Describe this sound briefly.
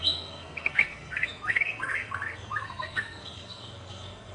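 White-rumped shama singing.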